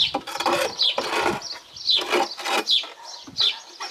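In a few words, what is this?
birds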